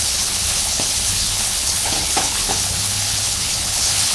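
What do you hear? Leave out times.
Chopped vegetables (cabbage, carrot and peas) sizzling steadily in hot oil in a wok as a spatula stirs them, with a few light knocks of the spatula against the pan.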